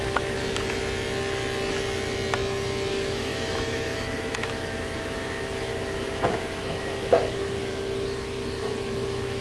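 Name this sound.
hair clippers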